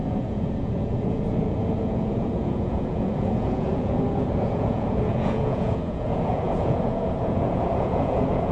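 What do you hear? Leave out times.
Inside an SMRT C151 metro car as it gathers speed: the traction motors give a rising whine in several tones over the steady rumble of wheels on rail.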